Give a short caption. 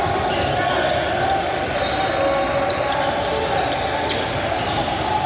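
Game sounds of a basketball being dribbled on a hardwood gym floor, with many short knocks of the ball and feet, under indistinct shouting and chatter from players and spectators, echoing in a large gym.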